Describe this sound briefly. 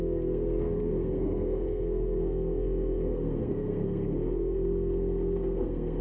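Polaris RZR XP 1000 UTV's twin-cylinder engine running under way at a fairly steady pitch.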